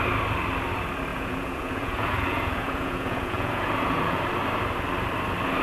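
Dual-sport motorcycle engine running steadily at low speed, a low even rumble with no revving.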